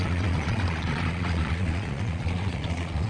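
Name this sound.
machinery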